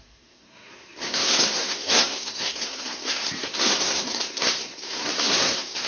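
Packaging crinkling and rustling as a parcel is handled and opened, starting about a second in and going on unevenly after a brief quiet.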